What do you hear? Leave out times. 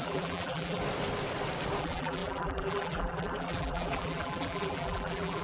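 Farm machinery running with a steady engine drone while it throws out a load of manure-laden snow and dirt.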